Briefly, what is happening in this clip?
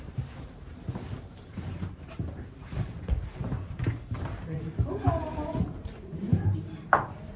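Footsteps and shoe scuffs on the stone floor of a narrow rock tunnel, with scattered knocks and rubbing as people brush the walls, over a low rumble of handling noise.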